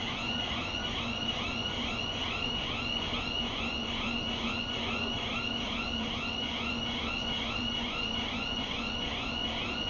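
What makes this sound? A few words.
warning alarm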